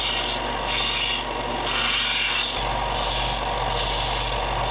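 Bench belt sander running with a steady motor hum while small bent aluminium brackets are pressed against the moving belt several times, each pass a short rasping hiss, cleaning up and smoothing the freshly cut metal.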